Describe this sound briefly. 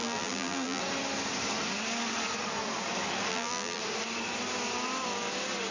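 Several gasoline chainsaws running and revving at once, their engine pitch rising and falling, with a crowd's voices mixed in.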